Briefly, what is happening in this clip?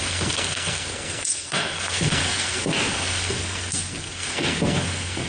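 Salt pouring from cut-open stockings onto a bare wooden floor, a soft hiss that swells and fades several times, with many scattered clicks and knocks throughout.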